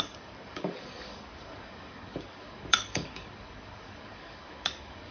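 Metal spoon clinking and scraping against a small ceramic soup bowl: several sharp clinks a second or two apart, the loudest two close together about two and a half seconds in.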